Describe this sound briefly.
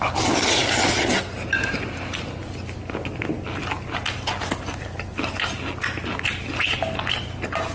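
Wooden chopsticks clicking and scraping against a metal bowl while rice and braised beef are eaten. There is chewing, and several louder stretches of food being shoveled from the bowl into the mouth.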